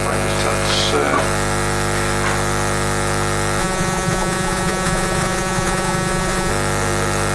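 Low, steady electrical mains hum with a ladder of overtones, from the hall's microphone and sound system. A few faint short sounds break through in the first second and a half.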